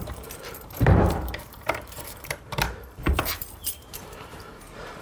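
Keys jangling and a series of clicks and knocks as a wooden door is unlocked and opened, with a heavy thump about a second in.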